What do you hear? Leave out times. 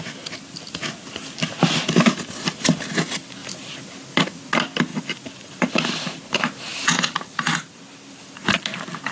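Irregular clicks, taps and scrapes of hard plastic from hands handling and working at a Trackmaster Thomas toy engine, in uneven clusters with quieter gaps.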